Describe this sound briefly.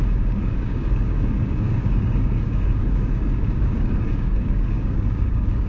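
Car driving at a steady speed: a steady low rumble of engine and road noise, with a faint steady whine above it.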